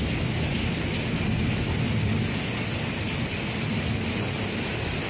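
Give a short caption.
Heavy thunderstorm rain pouring steadily and splashing on wet pavement.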